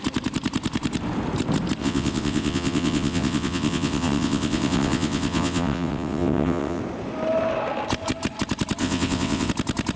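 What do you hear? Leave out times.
Paintball markers firing in rapid strings of shots.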